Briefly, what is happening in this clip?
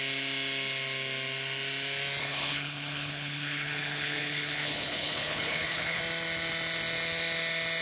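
Portable fire pump's engine running flat out, a loud steady drone, as it drives water through the laid-out hoses to the nozzles.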